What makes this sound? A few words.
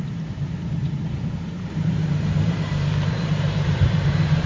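car engine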